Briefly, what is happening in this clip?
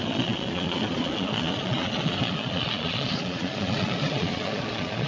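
A water pump's discharge pipe pouring a heavy stream into a river. The water is a steady loud rushing and splashing, with the pump machinery droning underneath.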